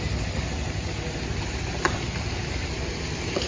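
A vehicle's engine running with a steady low rumble, and a single click about one and a half seconds in.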